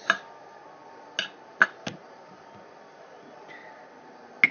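A small glass tumbler knocking and clinking as it is handled and set down: five short sharp taps, three of them close together in the first half, one more near the end, over a faint steady hum.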